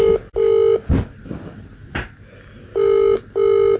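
Phone call's ringback tone heard through the handset's speaker: a British-style double ring, two short beeps, a pause of about two seconds, then two more. Two soft knocks fall in the pause.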